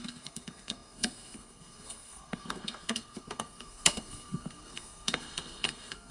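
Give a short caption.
Irregular light clicks and ticks of a hand screwdriver checking the housing screws on a rotary hammer drill, with the metal tool body shifting on the bench.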